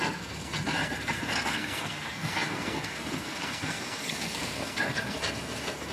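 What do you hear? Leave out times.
Cabin noise of a moving vintage LiAZ city bus: a steady low engine and road rumble, with the body and fittings rattling and clicking all through.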